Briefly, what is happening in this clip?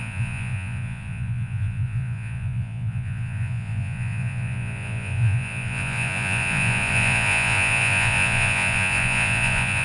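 Car driving, heard from inside the cabin: a steady low engine hum under tyre and road noise.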